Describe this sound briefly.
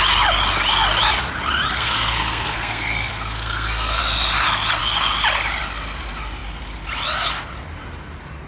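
WLtoys A979-B electric RC monster truck driving on concrete paving: its brushed electric motor whines, swooping up and down in pitch several times as it speeds up and slows.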